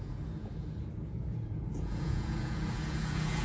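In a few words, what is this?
python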